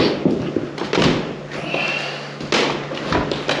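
A lifter's short, sharp breaths and movement noises while setting up under a barbell for a maximum bench press attempt; three short bursts come a second or more apart, with light taps between.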